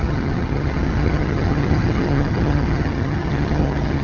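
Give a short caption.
Off-road motorcycle engine running steadily while riding along a paved road, mixed with road and wind noise.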